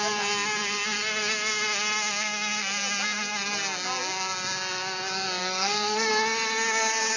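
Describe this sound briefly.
Radio-controlled speedboat's motor running at speed across the water, one continuous engine tone whose pitch dips and rises several times as it throttles and turns.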